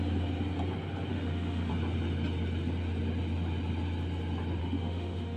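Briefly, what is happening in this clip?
Diesel engine of a SANY SY220C-9 crawler excavator running steadily with a deep hum.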